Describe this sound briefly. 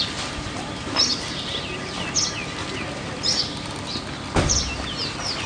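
Weaver birds chattering.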